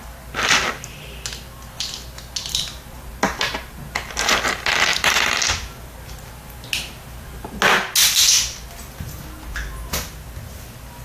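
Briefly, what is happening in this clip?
Chunky plastic interlocking toy bricks clicking and clattering as they are handled and fitted together.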